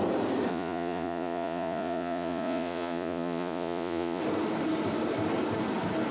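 Keihan electric train running along the platform: a steady, loud rumble of wheels and running gear, with a faint whine that falls slowly in pitch.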